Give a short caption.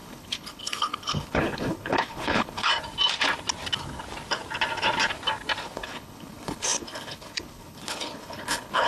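Tools and metal parts being handled on a workbench: scattered clicks and clanks.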